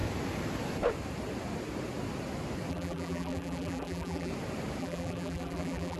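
Steady rush of river rapids, with one short sharp sound about a second in.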